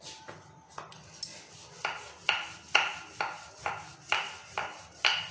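Wooden rolling pin rolling out a methi paratha on a stone countertop: regular back-and-forth strokes, about two a second, starting about two seconds in.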